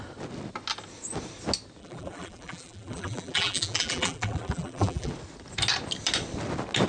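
Small metallic clicks and light rattles of a spark plug being screwed by hand into the cylinder head of a 50cc scooter engine, with the tools and parts handled around it. The clicks come in scattered clusters, busiest about halfway through and again near the end.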